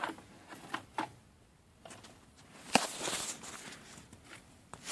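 Handling noise from a phone being moved and set down on carpet: scattered light knocks and rustles, with one sharper click about three seconds in.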